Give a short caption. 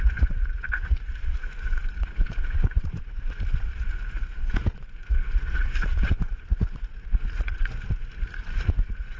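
Wind buffeting the action-camera microphone and tyre rumble from a mountain bike descending a rough dirt and gravel trail at speed, with frequent sharp clatters and knocks as the bike hits bumps. A steady high buzz sits under the noise throughout.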